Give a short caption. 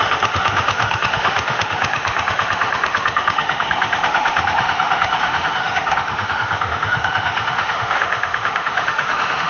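Two-wheel hand tractor's single-cylinder diesel engine running steadily under load as it pulls iron cage wheels through the soil, its rapid firing pulses even throughout.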